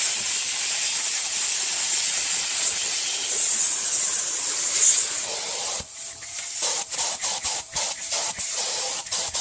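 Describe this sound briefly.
Vacuum cleaner running, its crevice tool sucking dust out of an old vacuum's filter and bag compartment, with the nozzle rattling and scraping against the plastic and the filter pad. It is loudest.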